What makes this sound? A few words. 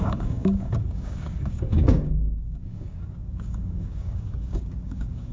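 handling noise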